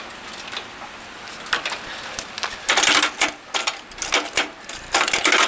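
1915 Harley-Davidson V-twin engine at a slow, uneven idle with the throttle closed. It is fairly quiet at first, then from about three seconds in comes a string of irregular sharp pops and clatters, some in quick clusters.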